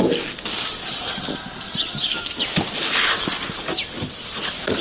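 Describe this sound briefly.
Wooden planks being handled and knocked against each other, with several sharp knocks.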